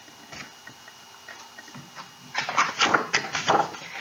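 Paper picture book being handled and its page turned: a few faint ticks, then a short burst of crackly paper rustling for about a second, starting just past halfway.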